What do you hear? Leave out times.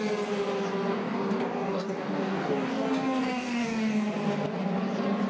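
DTM touring cars' 4.0-litre V8 racing engines running at full race revs, one car after another: the engine note falls as each car brakes into the corner and climbs again as it accelerates away, over and over with no break.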